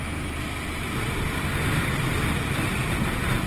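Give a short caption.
Wind rush on a helmet-mounted GoPro with the 2011 Honda VFR800 VTEC's V4 engine running underneath, as the motorcycle rides through town traffic. The recording quality is poor.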